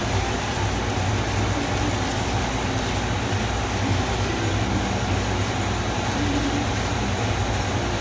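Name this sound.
machine hum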